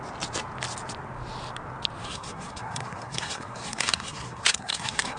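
A scraper scraping wet sticker residue off a car's side window glass: a steady rasp with scattered sharp clicks.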